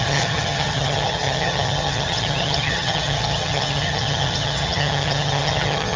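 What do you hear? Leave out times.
Outdoor background on a golf course: a steady low hum with faint, short chirps scattered through it and a light, regular ticking.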